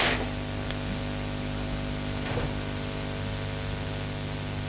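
Steady room tone: an even hiss with a low electrical hum. There is one sharp click just after the start.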